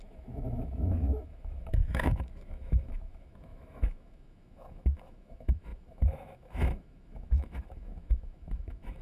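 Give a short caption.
Muffled underwater sound through a submerged camera housing: a low rumble with a steady hum.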